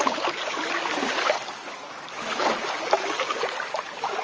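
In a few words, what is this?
lake waves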